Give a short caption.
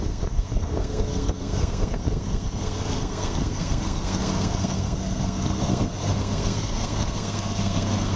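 Fiat-Hitachi FH200 tracked excavator's diesel engine running steadily as the boom, arm and bucket are worked.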